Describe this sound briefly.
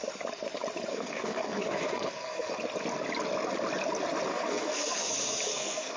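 Scuba diver breathing through a regulator, heard underwater: hissing inhalations alternating with louder bubbling exhalations, several breaths in a slow cycle.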